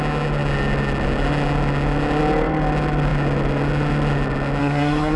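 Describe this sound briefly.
BMW 318i rally car's four-cylinder engine running hard at high revs, heard from inside the cabin.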